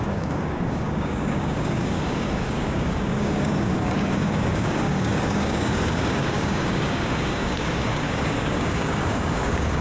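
A car's engine rumbling low and steady as the car drives slowly up the street, growing a little louder around the middle.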